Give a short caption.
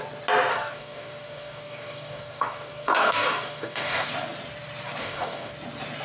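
Besan batter hitting hot oil in a metal kadhai and sizzling faintly, while a slotted metal spoon stirs and scrapes it, knocking against the pan several times.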